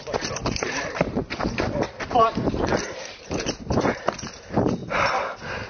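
Running footsteps and phone-handling knocks close to the microphone, an irregular patter of thuds, with a short vocal cry about two seconds in.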